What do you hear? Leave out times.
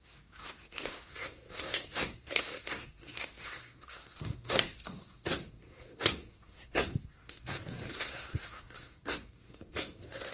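Hands kneading and pressing floam slime packed with foam beads and glitter, giving a dense run of crackling clicks and pops.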